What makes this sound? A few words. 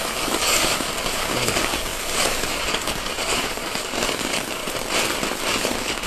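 firework fountain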